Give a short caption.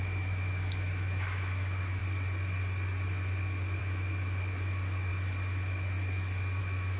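A steady low machine hum with a thin high whine above it, broken now and then by faint clicks and light knocks as the power feed unit is fitted onto the milling machine's Z-axis shaft.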